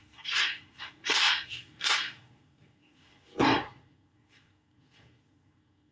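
Pages of a large book flipped fast: six quick rustling swishes, one after another. About three and a half seconds in comes one loud, sharp slap from the book on the wooden tray table.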